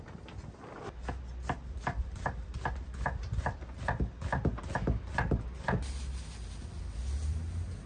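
Kitchen knife chopping onion on a wooden cutting board: a steady run of sharp strokes, about two and a half a second, that stops about six seconds in.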